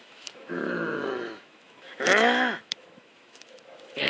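A man's wordless vocal sounds: a held groan about a second in, then a louder, short cry that rises and falls in pitch.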